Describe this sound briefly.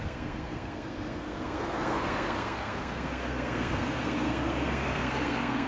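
A bunch of racing bicycles passing close on tarmac, with spectators' voices.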